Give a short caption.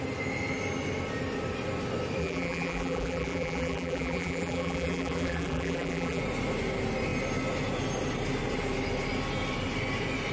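2012 CP Manufacturing sorting machine's conveyors and disc screen running.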